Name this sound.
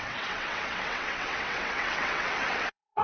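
applause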